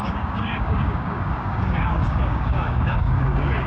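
Steady low rumble of wind on the phone's microphone, with faint voices of onlookers chatting and a few short calls in the background.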